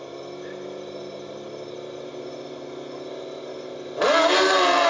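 Two sport motorcycles, a Suzuki GSX-R1000 and a Kawasaki ZX-14R, held at steady revs at the start of a drag race. A little over three and a half seconds in they launch at full throttle, and the sound jumps sharply louder, its pitch wavering as the engines rev hard.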